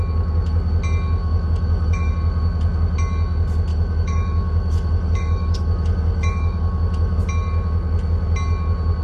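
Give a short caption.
Diesel locomotive engine idling with a heavy, steady low drone as it moves slowly.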